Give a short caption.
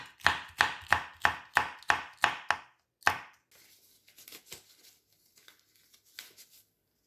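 Chef's knife slicing green chili peppers on a wooden cutting board.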